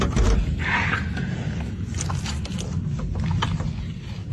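A front door being opened: a single heavy thump about half a second in, then a few sharp clicks and scraping over the low rumble of a handheld phone microphone.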